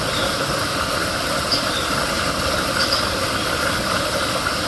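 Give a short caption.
Steady rushing and rumbling of floodwater draining into a curbside culvert pipe.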